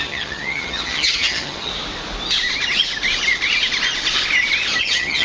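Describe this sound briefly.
Wild forest birds chirping and calling over one another, many short chirps and whistles at once.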